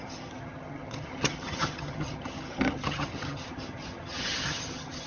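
Fingers handling a paper sticker and rubbing it onto a colouring book page: faint scratching and rustling of paper, with a small sharp tick about one and a half seconds in.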